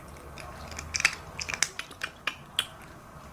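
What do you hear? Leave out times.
A cat crunching dry kibble: irregular clusters of sharp crunches, with short pauses between mouthfuls.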